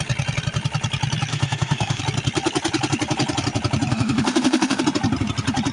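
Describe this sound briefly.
Landini hot-bulb (testacalda) tractor's single-cylinder two-stroke semi-diesel engine running under load while pulling a plough, with a fast, even beat of exhaust pulses.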